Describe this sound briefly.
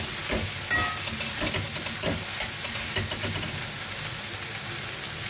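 Potato bhaji (boiled potato with onion, tomato and spices) sizzling in oil in a non-stick kadhai, with irregular clicks and scrapes of a metal spatula stirring and tapping against the pan and plate.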